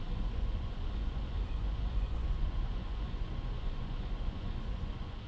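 A loud, steady low rumble with a hiss above it, falling away sharply near the end.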